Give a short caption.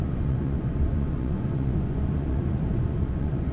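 Steady flight-deck noise of a Boeing 787-9 in descent: a constant rush of air with a low hum underneath, even in level throughout.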